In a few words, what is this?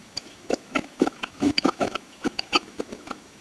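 clicks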